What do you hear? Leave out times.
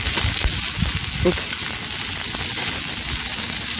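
Chicken pieces sizzling on aluminium foil over a charcoal fire on a park grill: a steady hiss with small crackles.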